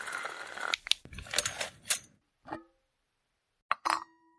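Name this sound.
metal clink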